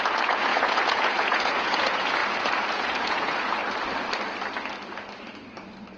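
Audience applauding at the end of a ballet solo: dense clapping from many hands that thins out and fades over the last couple of seconds.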